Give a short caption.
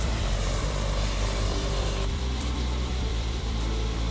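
Helicopter running with its main rotor turning: a steady, loud engine and rotor noise with a low drone underneath.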